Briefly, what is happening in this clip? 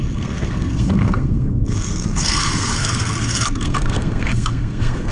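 Spinning reel's drag buzzing in rasping runs as a hooked fish pulls line off, with its pitch wavering, mixed with a few knocks of gear against the kayak.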